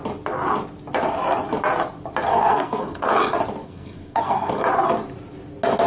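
A steel spoon stirring watery oats and moong dal khichdi in an aluminium pressure cooker, a series of scraping strokes against the pot, with a quick run of clicks near the end.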